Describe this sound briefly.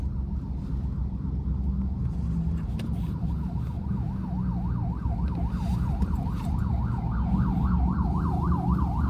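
Erawan rescue ambulance's 'Scorpion' siren: a fast up-and-down wavering wail, heard through a closed car window over the car's low engine and road rumble.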